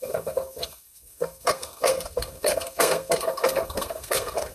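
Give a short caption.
A rigid steel pipe being fed through a Greenlee 1818 pipe bender.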